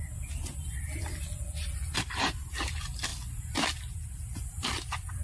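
Hand hoe chopping into dry, stubble-covered field soil: a sharp strike about every second, starting about two seconds in.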